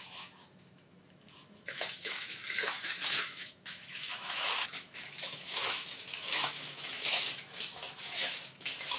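Black tissue paper crinkling and rustling in quick irregular crackles as a hand grinder's steel body is unwrapped by hand, getting loud about one and a half seconds in.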